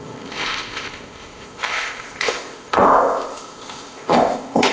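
Footsteps on a hard floor: about six uneven steps, the loudest about three seconds in, ringing briefly in the room.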